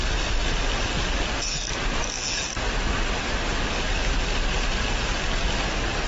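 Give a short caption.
Fly reel's clicker ticking in short, irregular spurts as line moves on the spool while a steelhead is played on a spey rod, over a steady low rumble.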